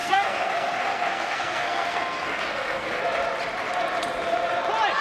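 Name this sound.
table tennis ball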